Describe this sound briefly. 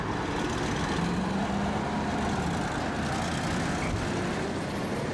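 Heavy diesel trucks hauling container trailers go past with engines running and trailer frames rattling and clanking, a continuous mix of traffic noise with engine pitch rising and falling now and then.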